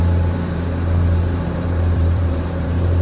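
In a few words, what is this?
boat engine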